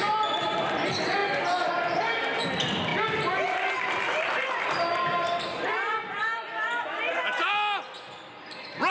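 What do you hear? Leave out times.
Sound of a basketball game in play in a gym: a crowd talking and calling out.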